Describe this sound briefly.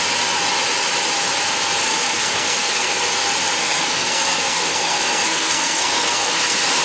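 Band sawmill blade cutting lengthwise through a teak slab: a steady, continuous rasping hiss of the blade in the wood.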